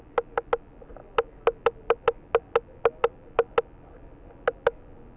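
A quick, uneven run of short, sharp clicks, about four or five a second, each with a slight ringing pitch. They pause briefly and then give two last clicks near the end.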